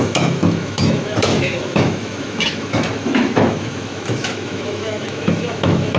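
Heavy meat cleaver chopping mutton foreleg pieces on a thick round wooden butcher's block: a run of sharp, irregular chops that thin out about four seconds in, then pick up again near the end.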